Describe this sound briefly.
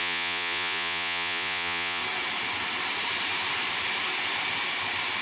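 Rolls-Royce RB211-524GT turbofan on a Boeing 747-400 running loud and steady during a ground engine run.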